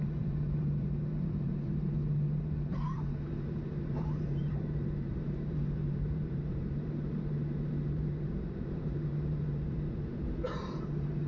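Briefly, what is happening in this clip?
Cabin drone of a Boeing 737-700 taxiing on the ground, its CFM56 engines at idle, with a steady low hum.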